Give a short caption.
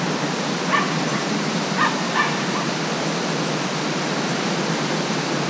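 Steady outdoor hiss with a few short, distant animal calls, coming singly and in quick pairs.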